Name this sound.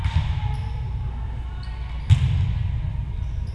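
cheering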